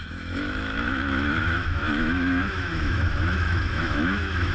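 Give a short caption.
Kawasaki 250 motocross bike's engine being ridden hard around a dirt track.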